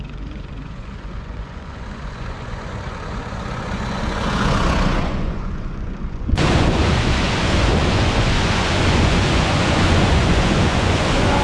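Waterfall roaring: a loud, steady rush of falling water that starts abruptly about six and a half seconds in, after a quieter stretch of outdoor noise that swells around four and a half seconds in.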